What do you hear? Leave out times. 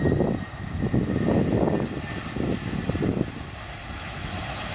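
Airbus A320-family twin-jet's engines at takeoff power during the takeoff roll. A steady high whine sits over a broad rumble that grows louder as the jet accelerates.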